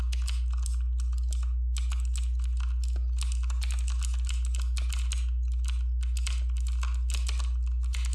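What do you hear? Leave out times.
Continuous fast typing on a computer keyboard: a dense run of key clicks with brief gaps now and then, over a steady low hum that is louder than the typing.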